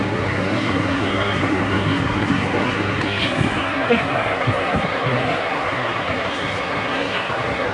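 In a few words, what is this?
aquarium pump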